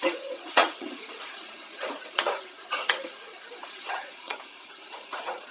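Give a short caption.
Chopped onions and green chillies frying in an aluminium kadai, sizzling in spells that swell and fade, while a perforated steel ladle stirs and scrapes them, its metal clicking and clinking against the pan many times.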